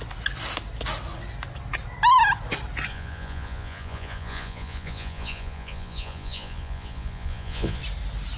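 Mostly near silence, broken about one and a half seconds in by one short, warbling animal call, with faint high chirps later on.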